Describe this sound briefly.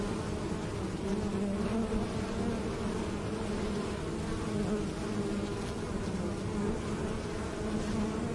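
A crowd of honeybees buzzing at the hive entrance as they fly in and out: a steady, many-voiced hum of wingbeats that wavers slightly in pitch.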